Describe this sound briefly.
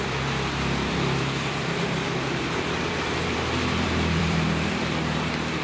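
Steady rain falling on a wet street. A motor vehicle passes during the rain.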